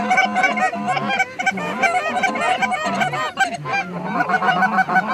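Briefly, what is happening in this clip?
Hunters' Canada goose calls blown hard in a rapid, overlapping stream of honks and clucks, nearly without pause, calling a high flock of migrating geese down to the decoys.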